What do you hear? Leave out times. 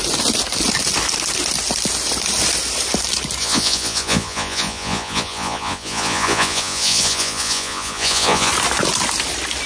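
A potato rake tearing into a beaver dam of mud and packed reeds.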